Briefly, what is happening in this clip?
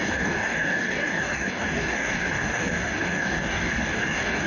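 Freight train wagons rolling past at speed: a steady rumble of steel wheels on the rails with a rhythmic clatter over the rail joints, and a steady high-pitched whine above it.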